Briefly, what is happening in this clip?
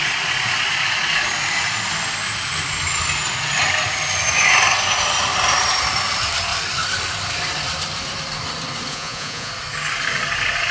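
Bachmann model diesel locomotive's DCC sound decoder playing a running diesel engine through its onboard speaker, with the rumble of the train on the track.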